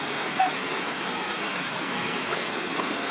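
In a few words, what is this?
ambient noise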